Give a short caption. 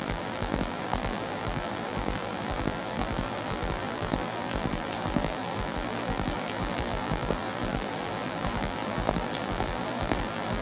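Hoofbeats of a galloping horse, a rapid, even rhythm of thuds, over the steady hiss of falling rain.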